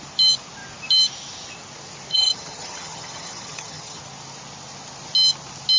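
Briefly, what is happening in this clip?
Lowrance Elite-4 DSI fish finder/GPS beeping at each key press.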